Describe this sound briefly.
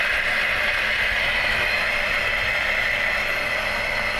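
Option O P64 grinder with Mizen burrs grinding an 18 g dose of espresso beans straight into a portafilter.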